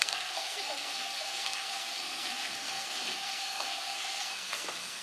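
Steady hiss of rain falling, with faint ticks of a cat crunching dry kibble from a plastic tub.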